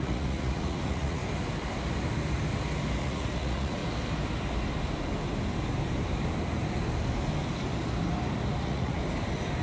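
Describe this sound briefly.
Irish Rail 22000 Class InterCity Railcar, a diesel multiple unit, running in along the platform and slowing to a stop.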